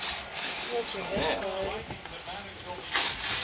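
Low background chatter, with a few short bursts of paper rustling as a wrapped gift is opened; the loudest rustle comes near the end.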